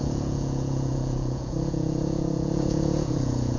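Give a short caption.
Trail motorcycle engine under way off-road, the revs climbing and dropping again and again with throttle and gear changes. It runs over a steady low rumble of wind and riding noise on the bike-mounted microphone.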